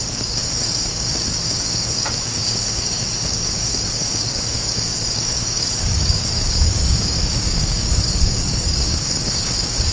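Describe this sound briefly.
A night insect chorus, a steady pulsing chirr.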